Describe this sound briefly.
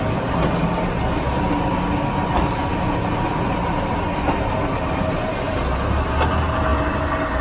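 LeBlond Regal 18-inch by 30-inch engine lathe running with its chuck spinning: a steady low hum with a couple of steady whining tones over it.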